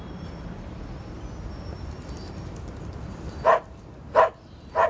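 A pug barking three short, sharp times, about two-thirds of a second apart, after a few seconds of faint steady city-street background.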